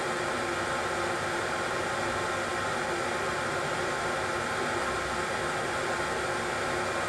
Sound effects > Objects / House appliances
Japanese-style toilet seat drying function
This is the drying function recorded from a Japanese-style toilet seat (bidet).
seat, Japanese, drying, style, toilet, bidet